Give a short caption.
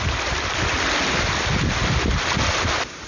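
Rough sea surf washing in at the shore, with low thumps of wind buffeting the microphone.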